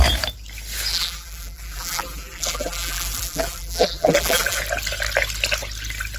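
Water dripping and trickling from a garden hose nozzle into grass and leaves, with irregular small clicks and rustles. A sharp knock just under half a second in is the loudest sound.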